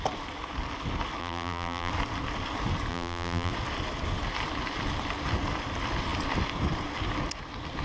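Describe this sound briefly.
Mountain bike riding over a dirt and gravel track: tyre rumble and the rattle of the bike, with wind buffeting the microphone, getting louder through the stretch.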